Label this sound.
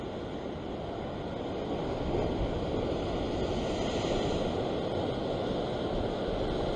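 surf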